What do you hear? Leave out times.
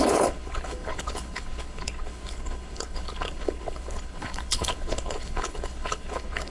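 Close-miked eating sounds: a person chewing soft rice cakes, beef and noodles from rice cake soup, with many small wet mouth clicks.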